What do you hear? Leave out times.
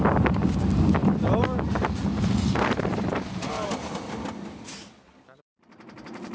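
Roller coaster ride heard from a seat on the moving train: wind rushing over the microphone and the train's rumble on the track.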